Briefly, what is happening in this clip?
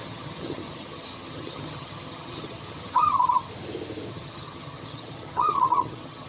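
Zebra dove calling.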